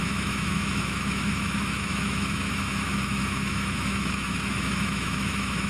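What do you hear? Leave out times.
Remos G3/600 light-sport aircraft in cruise: its Rotax 912 flat-four engine and propeller drone at a steady pitch, mixed with rushing air over a camera mounted outside on the wing strut.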